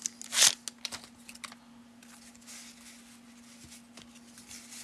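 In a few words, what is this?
plastic wrapper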